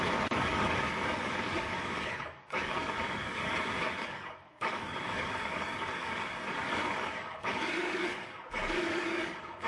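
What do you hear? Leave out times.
Mondial Premium mini food processor running in pulses, its blade chopping onion and garlic into a paste.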